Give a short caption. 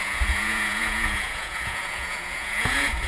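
ATV engine running under way on a dirt track, its pitch rising and falling again and again with the throttle. A couple of sharp thumps stand out.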